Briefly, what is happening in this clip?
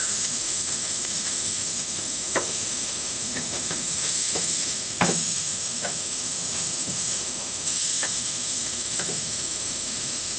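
Beef ribs sizzling on a hot grill grate, a steady hiss. Several short clicks of metal tongs against the grate and ribs come as the ribs are turned and moved.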